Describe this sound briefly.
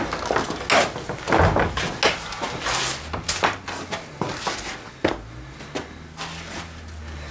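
Old wooden door being opened.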